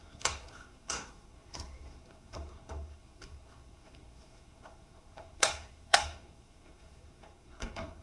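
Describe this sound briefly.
Plastic retention latches of server DIMM memory slots being flipped open: a scattered series of sharp clicks.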